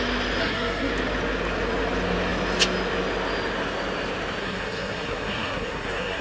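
Pacific National diesel locomotives, a 48 class and an 82 class among them, running light engine past at a distance: a steady engine rumble that eases a little in the second half, with one short high click about two and a half seconds in.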